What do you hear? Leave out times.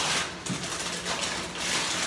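A spoon or bowl clinks.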